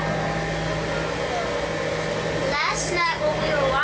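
Steady rushing wind-and-water noise with a constant low hum aboard a sailboat under way. Brief bits of a child's high voice come about three seconds in.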